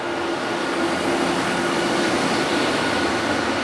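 Loud mechanical motor noise, a steady rushing sound with a low hum through it, swelling in the first second and then holding.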